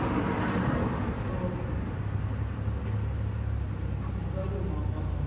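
Steady low rumble of vehicle noise, swelling slightly about half a second in.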